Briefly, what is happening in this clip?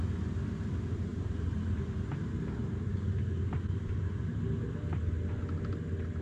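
Toyota LandCruiser 70 series engine running steadily at low revs.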